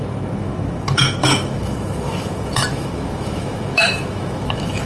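Metal spoon clinking against a glass mixing bowl while stirring mashed potato mixture: a few sharp, ringing clinks at irregular intervals.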